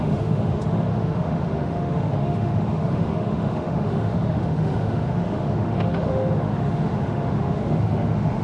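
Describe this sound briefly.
A car cruising at motorway speed, heard from inside the cabin: a steady low rumble of engine and road noise that holds even throughout.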